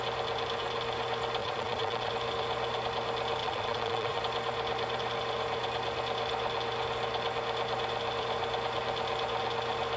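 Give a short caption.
Metal lathe running steadily as it turns a brass bar.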